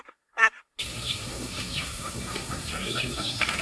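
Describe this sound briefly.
Ruddy shelduck calling.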